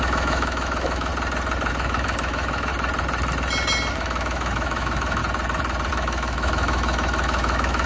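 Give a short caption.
Diesel tractor engine running steadily at a low, even pace.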